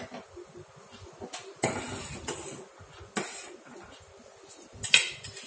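A steel ladle stirring and scraping around a stainless steel pot of milk kheer, with a few metal scrapes and clinks. The last and loudest comes about four and a half seconds in, as the ladle is set down on a steel plate.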